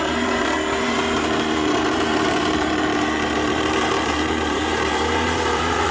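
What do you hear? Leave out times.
Radio-controlled SLICK aerobatic plane's DLE-35RA single-cylinder two-stroke gasoline engine running in flight.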